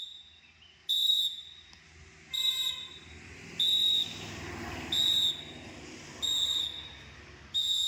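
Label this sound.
whistle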